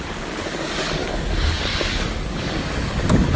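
Wind buffeting a helmet-mounted camera's microphone: a steady low rumble and hiss, swelling twice in the middle, with a sharp click near the end.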